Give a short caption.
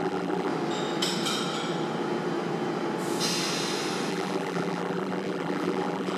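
R46 subway train rolling slowly into the station: a steady rumble of wheels on rail.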